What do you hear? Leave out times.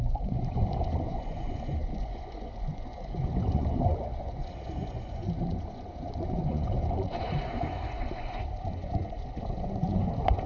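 Underwater recording with a steady low water rumble and gurgling.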